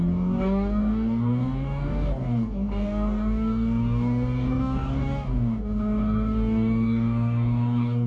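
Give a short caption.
Turbocharged LS/VTEC engine of a 1995 Honda Civic hatchback, heard from inside the cabin, accelerating hard.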